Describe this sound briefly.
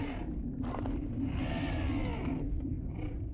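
MN78 RC crawler's small electric motor and gear drivetrain whining in two revving bursts as it is driven through brush, with a brief sharp click between them, over a steady low rumble.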